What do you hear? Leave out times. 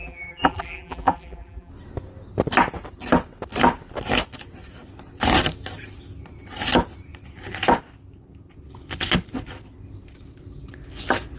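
Kitchen knife chopping vegetables on a cutting board.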